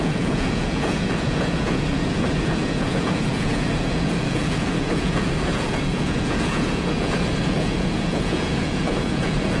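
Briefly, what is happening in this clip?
Empty coal cars of a CSX freight train rolling steadily past, a continuous rumble laced with rapid clicking and clatter from the wheels on the rails.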